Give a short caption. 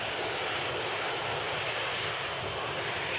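Jet airliner engines running as a Southwest Boeing 737-700 rolls along the runway.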